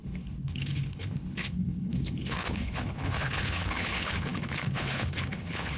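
Thin plastic bags and packaging film crinkling as they are handled, in irregular bursts of crackle that are busiest in the middle.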